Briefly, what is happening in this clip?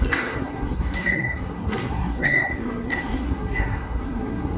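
Room sound of a large indoor climbing hall.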